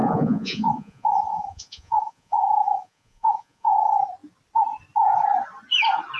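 A broken run of about a dozen short, steady-pitched animal calls, all at the same pitch, some brief and some drawn out to about half a second, with a few faint high clicks between them.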